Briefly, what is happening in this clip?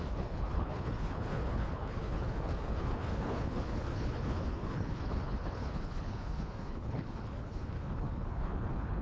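Loud, steady wind buffeting on the microphone of a camera riding on a moving vehicle, with road noise underneath.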